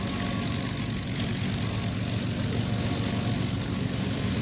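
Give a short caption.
Piston engines of P-51 Mustang fighters idling as they taxi, a steady low drone with propeller noise. The engines are Packard Merlin V-12s.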